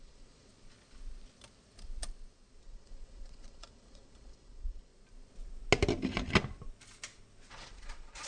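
Light clicks of kitchenware being handled, with a short run of clattering knocks about five and a half seconds in and a few more near the end.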